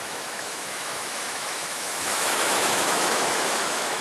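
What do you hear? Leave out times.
Sea surf breaking and washing up on a sandy beach.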